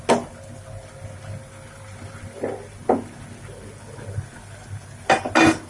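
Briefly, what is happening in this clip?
A few sharp clinks and knocks of a stirring spoon and a glass pot lid against a steel cooking pot as the pot is covered to simmer.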